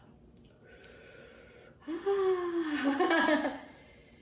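A woman's drawn-out wordless exclamation, about two seconds in, falling steadily in pitch for over a second, after a soft breath.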